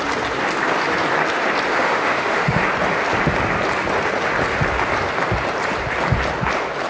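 Audience applauding steadily in a lecture hall, easing off near the end.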